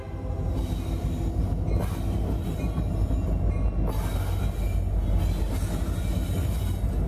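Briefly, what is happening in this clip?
Freight trains passing close by in a run of short clips that cut in and out abruptly: heavy diesel locomotive rumble and wheels on rail, with air horns sounding.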